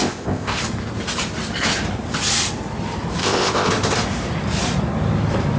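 Rustling with a scatter of small clicks and soft knocks, from people shifting and settling on a tatami floor.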